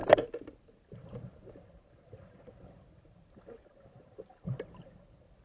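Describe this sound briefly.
Muffled knocks and water movement heard underwater through a waterproof camera housing.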